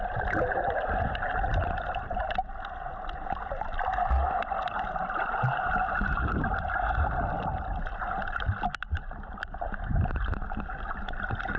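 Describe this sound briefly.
Underwater sound picked up through a waterproof camera housing: a steady muffled rush of churning sea water with a low rumble and scattered sharp clicks.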